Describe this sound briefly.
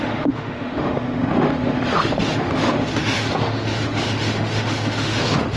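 Snow brush sweeping snow and frost off a car's windows in repeated strokes.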